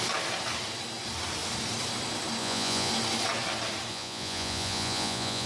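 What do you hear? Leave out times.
Spindle hydraulic rotary veneer peeling lathe running, its knife peeling a pine log into thick (8 mm) core veneer. The noise is loud and continuous, with a steady hum and a thin high whine.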